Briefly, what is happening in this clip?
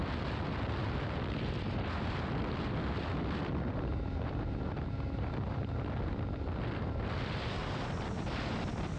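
Old snowmobile's engine running at speed under heavy wind buffeting on the microphone.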